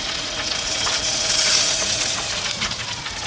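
Steady sizzling hiss from the open propane gas grill, with rotisserie turkey breasts cooking over the lit burners and a steady low hum underneath. A faint falling whine comes near the end.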